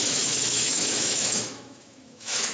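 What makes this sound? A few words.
machine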